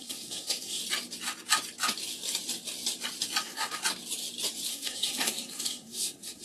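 Wire balloon whisk stirring dry flour mixture in a ceramic bowl: a run of light, scratchy strokes of the wires through the flour and against the bowl, about three a second, stopping just before the end.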